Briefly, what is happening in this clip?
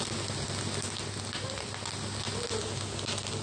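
Fried rice crackling faintly in a hot frying pan after the burner has been turned off, with scattered irregular sharp pops.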